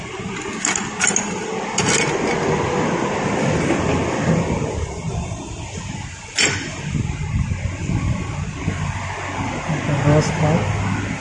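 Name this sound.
hand tools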